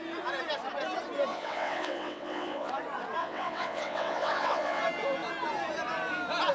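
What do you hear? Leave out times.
Several people talking at once, their voices overlapping in a heated exchange over the chatter of onlookers.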